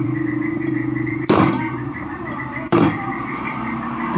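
A hammer striking a flat steel bar held against the slanted side of a blender's drive-coupling teeth: two sharp metallic strikes, about a second and a half apart, then a light tap near the end. The blows knock the worn coupling clockwise to unscrew it from the motor shaft.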